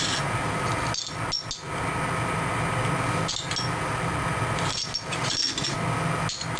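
Ceramic pin-grid CPU packages with gold-plated lids clicking and scraping against each other and the firebrick as they are picked up and gathered by hand: scattered light clicks in small clusters over a steady background hum.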